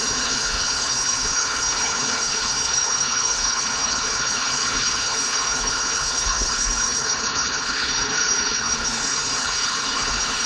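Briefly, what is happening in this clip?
Electric plunge router running at a steady high whine, its bit cutting through a foam surfboard blank as it is pushed along a profiling jig to shape the deck.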